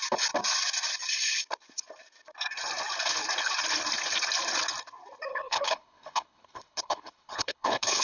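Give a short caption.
Tap water running into a stainless steel sink in stretches that stop and start, as steel pots and dishes are rinsed by hand. Sharp clanks and knocks of metal and crockery come between the water sounds.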